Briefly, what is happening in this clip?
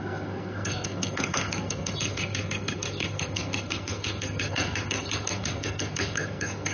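Metal fork beating an egg in a small ceramic bowl.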